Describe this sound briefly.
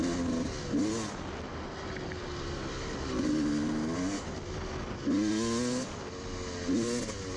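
Dirt bike engine under way, its pitch rising and falling over and over as the throttle is opened and eased off.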